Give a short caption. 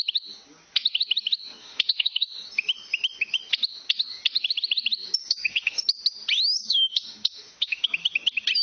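European goldfinch singing.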